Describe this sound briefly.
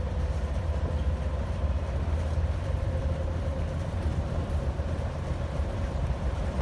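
Scania CN230UB (Omnicity) single-decker bus driving at a steady speed, heard from inside the passenger saloon.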